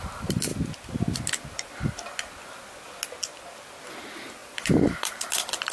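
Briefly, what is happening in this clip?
Handling sounds of a stethoscope's metal chest piece being worked by hand.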